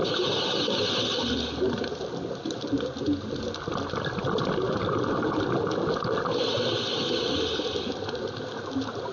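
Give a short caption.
Scuba diver breathing through a regulator, heard underwater.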